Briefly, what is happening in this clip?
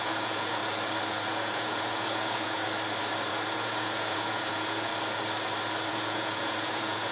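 Steady mechanical whir with a constant hum, unchanging throughout: a film projector's motor and fan running while a silent home movie is played back.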